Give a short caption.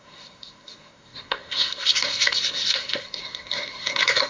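A stick stirring and scraping glitter into clear glue in a bowl, rapid scratchy strokes.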